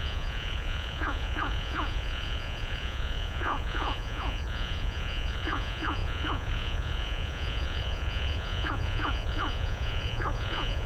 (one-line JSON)
{"title": "Dazhuwei, Tamsui Dist., New Taipei City - Frog chirping", "date": "2012-04-19 19:40:00", "description": "Frog calls, Beside the river, traffic sound\nSony PCM D50", "latitude": "25.14", "longitude": "121.46", "altitude": "3", "timezone": "Asia/Taipei"}